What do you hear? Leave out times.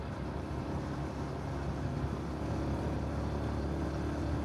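Honda Super Cub C125's single-cylinder four-stroke engine running under way, with wind and road noise over the microphone.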